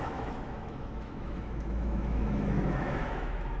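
Road traffic heard from inside a car: a continuous low vehicle rumble with road noise, louder through the middle.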